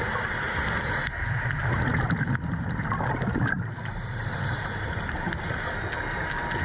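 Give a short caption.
Muffled underwater noise recorded through a camera's waterproof housing, with the gurgle of scuba regulator exhaust bubbles coming and going in long breaths.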